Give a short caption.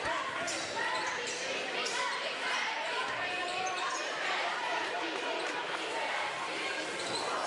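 Basketball dribbled on a hardwood gym floor, repeated thumps, over a steady din of many spectators' voices echoing in a large gymnasium.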